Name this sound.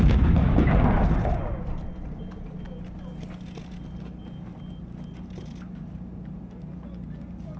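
howitzer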